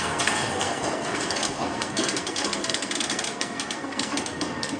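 Ryobi One+ battery garage door opener running and moving the garage door: a steady, fast mechanical rattle with a faint steady whine. It is powered by a small 1.5 amp-hour battery, and the motor is struggling a little.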